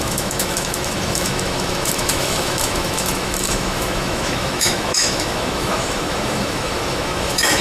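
Light ticking as small chocolate cereal rings drop onto egg waffle batter in the iron, over a steady kitchen hum, then sharp metallic clinks about five seconds in and a louder cluster of clinks near the end.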